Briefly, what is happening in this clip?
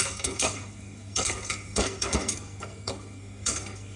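Popcorn kernels popping in hot oil in a covered pan.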